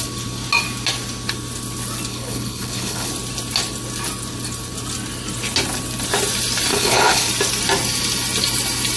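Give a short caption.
Boiled lamb pieces frying in hot oil in a nonstick pot.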